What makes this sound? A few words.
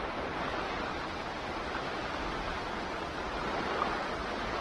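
rain and wind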